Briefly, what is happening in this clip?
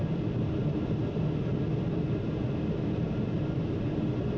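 Steady cabin rumble of a Boeing 777-300ER in flight: its General Electric GE90 engines and the rushing airflow, heard from a window seat beside the engine during the descent.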